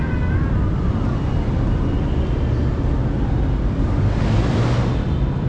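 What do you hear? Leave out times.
Steady low rumble of city street traffic.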